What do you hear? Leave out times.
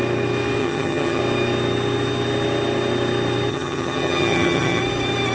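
A small pencil grinder whining at high speed, mounted in a lathe's tool post, over the steady hum of the lathe with its chuck spinning.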